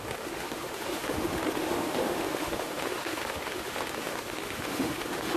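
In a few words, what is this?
sea waves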